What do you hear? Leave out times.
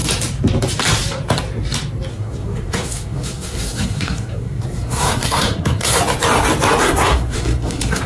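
Soft rubbing and rustling of a hand sliding a cloth tape measure and sheet of pattern paper over a table, with a few brief scrapes.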